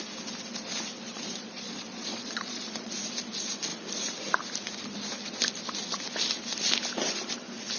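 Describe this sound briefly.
Close crackly scratching and rustling right at the microphone, as hands and a hair-styling tool are brushed toward it, made up of many small sharp ticks.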